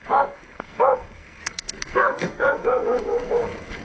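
Dog barking: two short barks about a second apart, then a quicker broken run of barks and yips.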